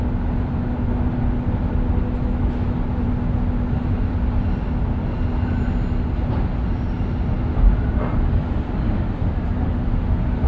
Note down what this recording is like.
An der U- Bahnhaltestelle Essen Rathaus. Einfahrt und Abfahrt eines Zuges. Projekt - Stadtklang//: Hörorte - topographic field recordings and social ambiences